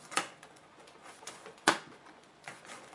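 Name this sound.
laptop case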